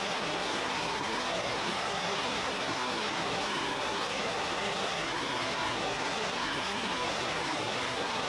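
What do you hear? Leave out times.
Kinuseo Falls, a 70-metre waterfall on the Murray River, and its whitewater rapids rushing in a steady, loud wash of water noise.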